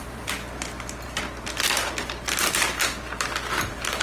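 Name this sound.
plastic bag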